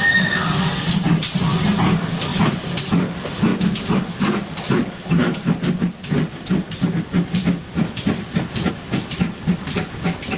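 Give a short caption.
Steam locomotive working with a train: rapid, regular exhaust beats over a steady steam hiss.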